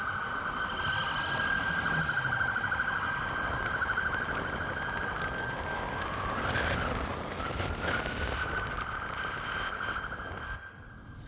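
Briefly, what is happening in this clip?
A siren's high tone holds steady and several times sweeps back up to pitch, over the low rumble of car engines running.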